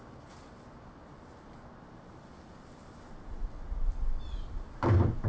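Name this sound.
handling noise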